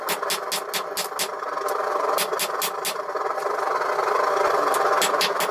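Hand hammer striking red-hot 5160 steel on an anvil in rapid runs of about four or five blows a second. The runs break off twice, the second time for about two seconds. A steady mechanical roar runs underneath and is the loudest thing while the hammering pauses.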